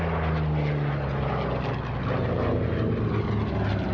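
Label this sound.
propeller aircraft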